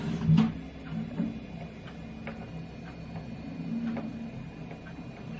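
Light, scattered clicks and ticks of a dental syringe's tip working against a skateboard ball bearing as grease is squeezed into it, with a short hiss at the start.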